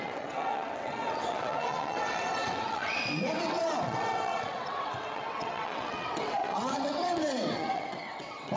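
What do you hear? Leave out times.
Basketball being dribbled on a concrete court while spectators keep up loud, rising-and-falling yells and shouts, over the steady noise of a large crowd.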